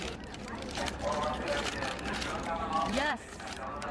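Paper bag crinkling and rustling as it is opened by hand, with voices talking over it and a steady low rumble underneath.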